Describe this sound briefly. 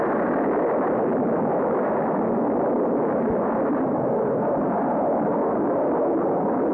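Jupiter-C rocket engine firing at liftoff and through the climb: a loud, steady rushing noise without breaks.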